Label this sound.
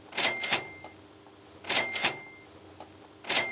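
hose cutter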